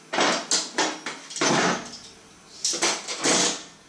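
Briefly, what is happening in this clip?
Metal pots, pans and utensils clattering and knocking together in irregular bursts, the sound of someone rummaging among cookware, with short pauses between the clusters.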